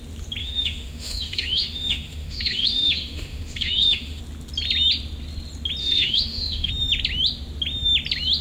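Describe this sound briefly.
Scarlet-backed flowerpecker calling over and over.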